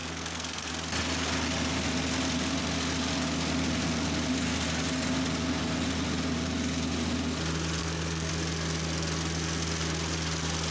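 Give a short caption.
John Deere 1025R subcompact tractor's three-cylinder diesel engine running steadily while driving a sickle bar mower through tall grass.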